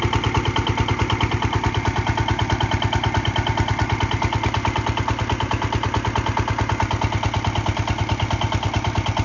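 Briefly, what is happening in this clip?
Single-cylinder horizontal diesel engine running steadily under load, driving a belt-driven irrigation water pump, its firing beats even and regular.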